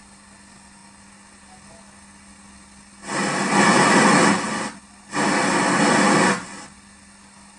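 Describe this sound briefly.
Speaker playing FM radio static from an untuned FM player module, loud hiss that switches on and off in bursts.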